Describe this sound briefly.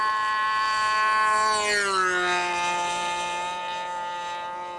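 O.S. 91 FX glow engine on an RC model airplane running at high throttle, a steady high whine.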